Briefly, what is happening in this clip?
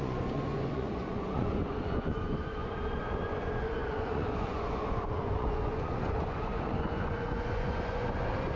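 E-bike hub motor whining under power, its pitch drifting slowly up and down with speed, over a steady low rumble of wind and tyres on the road.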